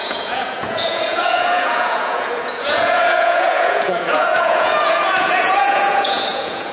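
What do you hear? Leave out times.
Live basketball game sound in a large hall: the ball bouncing on the hardwood court amid the knocks of play, with voices calling out and echoing in the hall.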